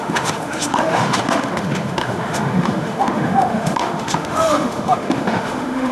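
Handball rally: a small rubber handball slapped by hand and smacking off the concrete wall and pavement in a series of sharp knocks, the loudest right at the start, with sneaker footsteps on the court between them.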